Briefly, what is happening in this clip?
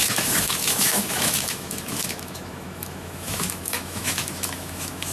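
A large cardboard box being opened by hand: irregular tearing, scraping and crinkling of cardboard and packing material.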